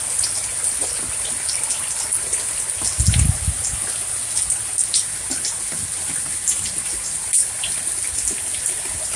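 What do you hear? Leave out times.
Light rain falling.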